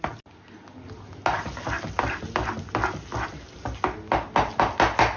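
Spatula stirring and mashing a thick paneer bhurji mixture in a nonstick frying pan, scraping and knocking against the pan. The strokes start about one and a half seconds in and grow louder and quicker, about three a second near the end.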